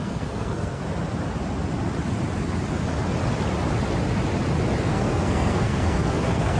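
Rushing mountain stream: a steady wash of water noise that grows slightly louder.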